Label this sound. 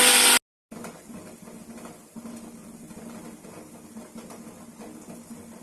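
mixer grinder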